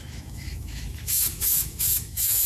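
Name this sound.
spray can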